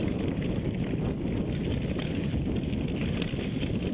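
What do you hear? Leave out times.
Wind buffeting the microphone while a Jamis Dakar XAM mountain bike rides fast downhill on a dirt trail, with steady tyre noise and rattles and knocks from the bike over rough ground.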